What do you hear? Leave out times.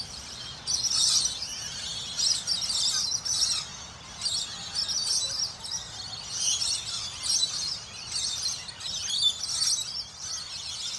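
A chorus of many birds chirping and singing, calls overlapping one after another, over a faint steady outdoor background.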